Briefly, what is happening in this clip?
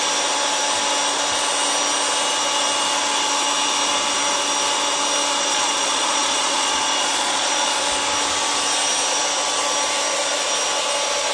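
Steady, unchanging machine whir with a constant hum running under it, like a small motor or fan.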